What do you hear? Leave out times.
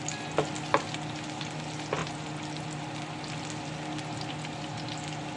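Chopped bacon and onion frying in fat in a nonstick pan.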